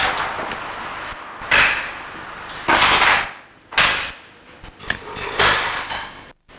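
A handful of knocks and bumps over a steady hiss, about one a second from one and a half seconds in. The sound drops out for a moment near the end.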